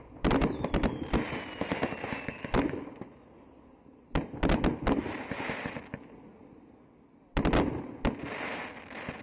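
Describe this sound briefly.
Fireworks going off: repeated loud bangs and crackling, with a few falling whistles.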